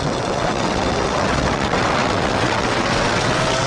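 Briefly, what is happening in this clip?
Small go-kart engines running and revving, the engine note rising and falling as the karts accelerate and slow.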